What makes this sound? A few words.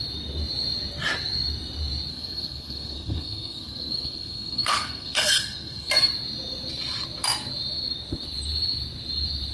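spoon and pan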